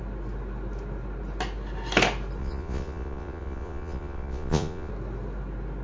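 A few sharp clicks and clinks of small hard craft items being handled, the loudest about two seconds in and another about four and a half seconds in, over a steady low hum.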